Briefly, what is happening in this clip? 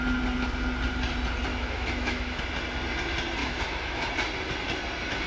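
TEP70 diesel passenger locomotive approaching and passing.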